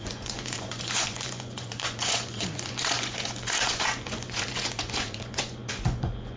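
Foil wrapper of a Topps Tribute baseball card pack crinkling and tearing as it is pulled open by hand, in irregular bursts that are loudest just past halfway. A soft low thump near the end.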